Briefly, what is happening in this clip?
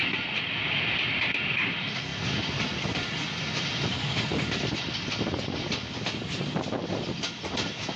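Passenger train running along the line, heard from aboard: a steady rumble of the carriage with the wheels clattering over the rail joints.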